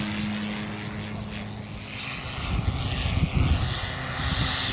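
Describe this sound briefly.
Propeller noise from an electric giant-scale RC P-51D Mustang, its 24x8 two-blade prop driven by a brushless motor with no sound generator fitted.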